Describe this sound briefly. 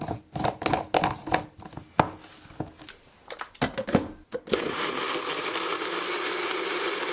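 Personal blender being handled and run: a series of plastic clicks and knocks as the cup is closed and set on the motor base.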